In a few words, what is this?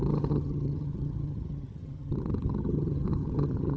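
cat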